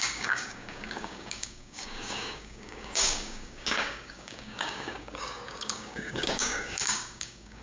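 Snow crab leg shells cracking and snapping as they are broken apart by hand: a series of sharp, irregular cracks, the loudest about three seconds in.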